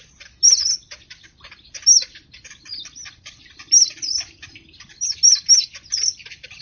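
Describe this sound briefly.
Bittern nestlings giving shrill, high begging chirps in quick irregular clusters as they are fed, over a faint steady high whine.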